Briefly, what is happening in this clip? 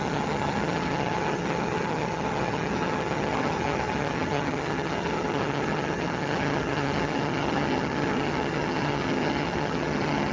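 Heavy multi-axle modular transporter hauling a large tank, its engine running steadily under load. Over the low rumble there is a steady whine.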